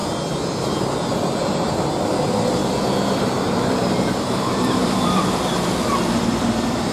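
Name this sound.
engine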